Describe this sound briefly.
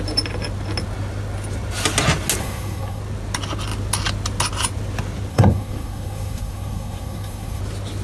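Small metal parts of a BS-0 dividing head handled by hand and fitted together.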